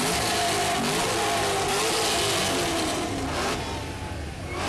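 Car engines revved hard through loud exhausts, the engine pitch swinging up and down again and again. The revving eases off about three and a half seconds in.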